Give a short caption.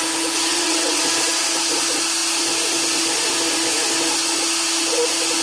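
CNC milling machine's spindle running with a fine engraving bit cutting into aluminium.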